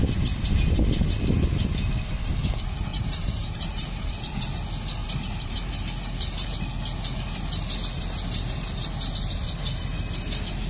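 Tractor engine running under load as it pulls a small square baler, with the baler's mechanism clacking in a fast, regular rhythm as it packs straw into bales.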